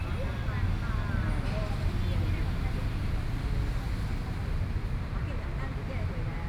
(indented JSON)
{
  "title": "ZhongYuan Park, Taipei City - Elderly chatting",
  "date": "2014-02-17 16:06:00",
  "description": "Afternoon sitting in the park, Traffic Sound, Sunny weather, Community-based park, Elderly chatting\nBinaural recordings, Please turn up the volume a little\nZoom H4n+ Soundman OKM II",
  "latitude": "25.06",
  "longitude": "121.53",
  "timezone": "Asia/Taipei"
}